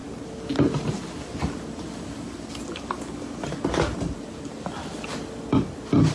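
Plastic hand sanitizer spray bottles being set down on and moved about a granite countertop: a few scattered knocks and clunks with handling noise between them. The knocks come closer together near the end.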